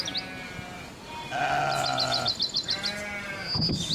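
Goats in a large herd bleating, several calls overlapping one after another. Runs of quick, high chirping notes from a bird sound over them, and two low thumps come near the end.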